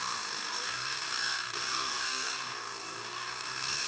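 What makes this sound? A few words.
motorcycle engine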